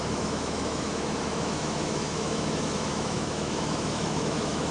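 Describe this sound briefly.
Kubota DC60 combine harvester's diesel engine running steadily as the tracked machine drives down an embankment.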